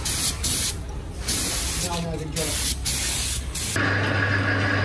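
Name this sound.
spray gun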